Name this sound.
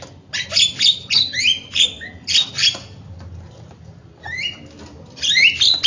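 myna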